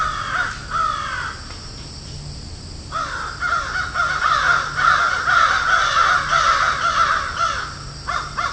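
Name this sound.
peacock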